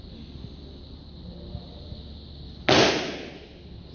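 A loaded Olympic barbell being jerked overhead: one sudden sharp clatter of bar, plates and feet on the lifting platform about three seconds in, dying away over about a second.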